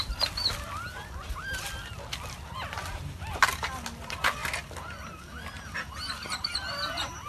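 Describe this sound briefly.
A litter of newborn puppies squealing and whimpering together, many short high cries that rise and fall, overlapping without a break. A few sharp knocks stand out.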